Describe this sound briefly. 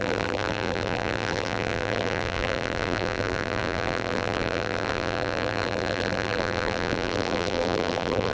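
Front-loader tractor's engine running steadily as it pulls on a tow chain, with a few sharp knocks over the top.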